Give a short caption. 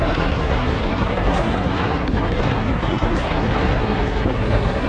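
Steady wind rush buffeting the microphone on a Bajaj Dominar 400 motorcycle riding at road speed, with the engine running underneath.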